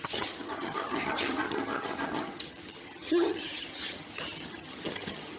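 Scratching and rubbing strokes of a drawing stick on a large sheet of paper, in short irregular passes, with one louder short rising squeak about halfway through.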